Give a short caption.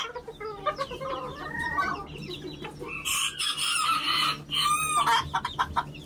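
Roosters crowing several times, with clucking between the crows.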